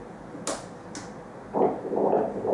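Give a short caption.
Fetal heartbeat played through an ultrasound machine's Doppler audio.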